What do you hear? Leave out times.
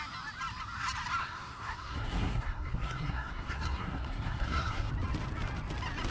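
A large flock of snow geese calling overhead: a dense, continuous chorus of overlapping high honks.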